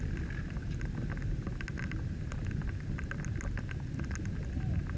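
Light rain: irregular ticks of drops landing close to the microphone, over a steady low rumble from the inflatable boat running through wind.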